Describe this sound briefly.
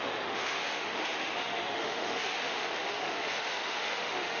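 New York City subway train running in along an underground platform.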